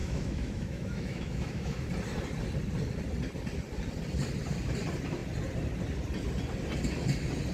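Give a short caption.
Freight train cars rolling past, a steady rumble of steel wheels on the rails.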